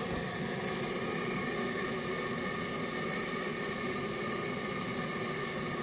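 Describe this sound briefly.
Blowlamp burning with a steady rushing hiss and held whistling tones as it heats the glowing hot bulb of a Bolinder-Munktell BM20 hot-bulb engine before starting.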